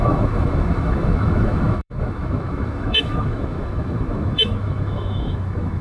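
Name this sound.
motorcycle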